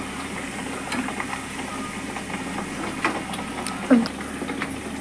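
Hot oil crackling with scattered small pops around a maize-flour kachori deep-frying in a kadhai, with occasional taps of a slotted metal spoon. A short, louder sound that drops in pitch comes about three and a half seconds in.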